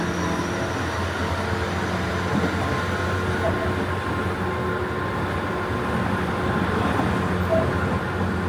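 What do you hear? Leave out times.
JR West 201 series electric commuter train running, a steady rumble and hum with a few sharp clacks as the wheels cross rail joints.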